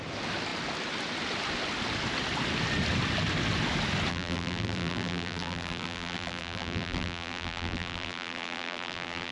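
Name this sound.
flowing water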